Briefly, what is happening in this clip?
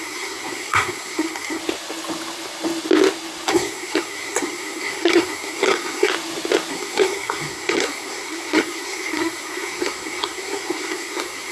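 A person chewing and crunching hard blue Uzbek edible clay: irregular sharp crunches and squishy chews.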